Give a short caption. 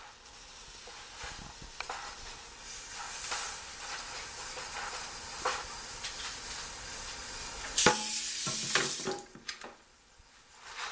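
Pieces of peeled Chinese yam scraped off a wooden cutting board into a frying pan with a little oil, knocking against the pan, with a light sizzle that builds as the oil heats.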